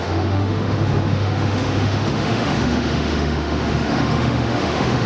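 Motorboat engine running steadily while underway, heard from on board, with wind and water rushing past.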